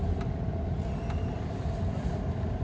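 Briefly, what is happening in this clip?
Vehicle engine and road rumble heard from inside the cabin: a steady low rumble with a constant hum above it.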